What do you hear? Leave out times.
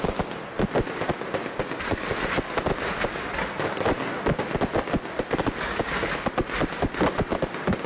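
Fireworks going off at close range: a dense, rapid crackle of many small bangs that keeps up with little pause.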